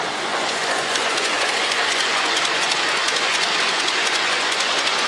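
G-scale model freight train of coal hoppers rolling past close by, its metal wheels clicking rapidly over the rail joints, over a steady hum of hall noise.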